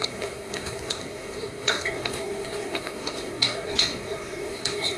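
Plastic measuring spoon tapping and scraping against bowls while scooping powder: a string of light, irregular clicks, a few sharper ones in the middle, over a faint steady hum.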